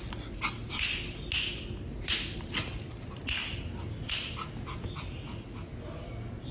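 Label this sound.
dog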